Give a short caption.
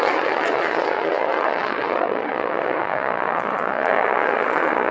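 Eurofighter Typhoon's twin jet engines at high power during a display pass.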